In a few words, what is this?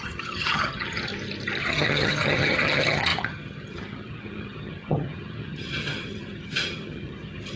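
water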